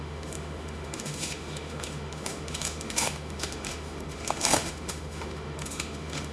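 Foil wrapper of a Panini Illusions basketball card pack crinkling and tearing as it is ripped open by hand, with the sharpest crackles about three and four and a half seconds in. A steady low hum runs underneath.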